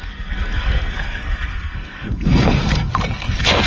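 Wind rumbling on the microphone, then from about halfway in, water splashing from a hooked brown trout fighting near the surface close to shore.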